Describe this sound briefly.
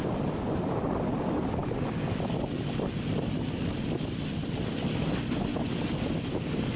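Unseen towing vehicle running steadily, most likely a snowmobile, as plastic sleds slide over the snow behind it, with wind buffeting the microphone and a hiss from the snow.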